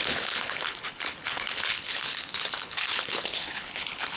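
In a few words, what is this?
foil packet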